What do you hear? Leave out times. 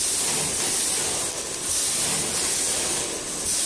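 Automatic multihead weigher and vertical packing machine running.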